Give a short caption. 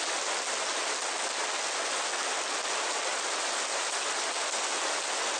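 Steady rain: an even hiss of many small drops that does not let up.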